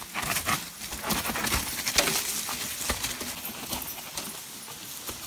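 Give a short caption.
Mountain bike rolling down a rocky forest trail: irregular knocks and clatter as the tyres and frame go over rocks and roots, with crunching through leaf litter.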